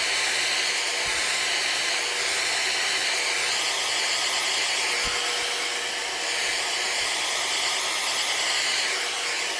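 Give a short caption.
Handheld hair dryer blowing on its medium setting: a loud, steady rush of air with a faint hum, its tone wavering as it is moved over the hair.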